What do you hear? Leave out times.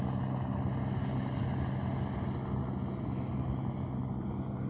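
Wind and water noise.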